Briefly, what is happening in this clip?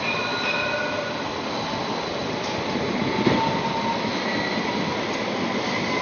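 Edinburgh Trams CAF Urbos 3 tram running past on street track.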